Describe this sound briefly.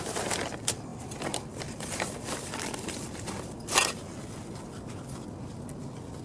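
Potting soil mixed with perlite being scooped and poured from a metal trowel into a clay pot, with gritty scrapes and crackles.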